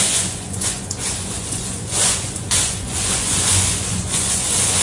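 Thin plastic carrier bags rustling and crinkling in uneven surges as hands rummage through them.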